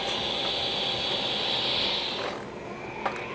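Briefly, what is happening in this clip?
Shopsmith table saw running and its blade cutting through a wooden board to make 45-degree miter cuts.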